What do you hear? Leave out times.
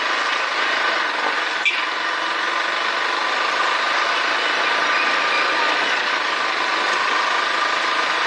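Motorcycle engine running at a steady cruising speed as the bike rides along.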